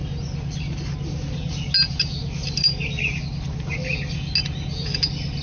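Steel parts of a Swaraj 855 tractor differential clinking together as they are handled and fitted: the spider cross, pinion gears and thrust washer knocking against the crown wheel and case. About five sharp metallic clinks, from about two seconds in, over a steady low hum.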